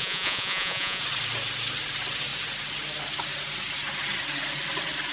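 Marinated chicken leg pieces sizzling in shallow oil in a pan: a steady frying hiss, with a light click of a wooden spatula about half a second in as the pieces are turned over.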